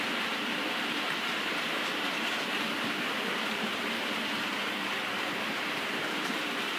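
OO gauge model train running along the track: a steady, even rolling noise of wheels and motor.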